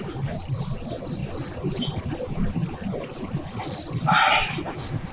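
Crickets chirping in fast, even pulses, with a brief clink about three-quarters of the way through as a drinking glass is set down on a wooden table.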